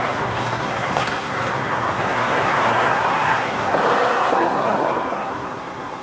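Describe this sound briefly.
Road traffic passing at a railroad grade crossing, over a steady low hum.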